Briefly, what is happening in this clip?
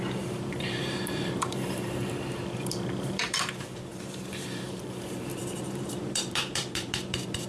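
A jar of marinara sauce knocked repeatedly against the crock pot to shake the sauce out.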